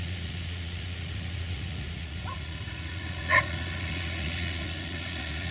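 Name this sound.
dog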